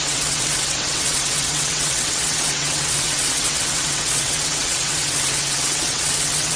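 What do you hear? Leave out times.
Floodwater rushing through a concrete spillway, a loud rough noise.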